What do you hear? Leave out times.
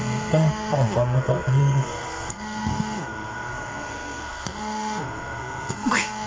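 Small electric vacuum pump of a rechargeable blackhead suction cleaner running with a steady hum, its pitch sagging and recovering several times as the tip is moved over facial skin.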